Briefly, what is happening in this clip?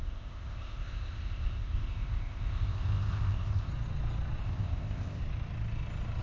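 Single-engine propeller light aircraft's piston engine running at high power as the plane rolls along the runway, swelling louder as it passes.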